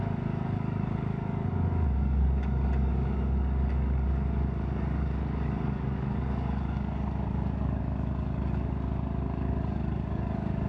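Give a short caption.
Yard Machines riding lawn mower engine running steadily as the mower is driven along.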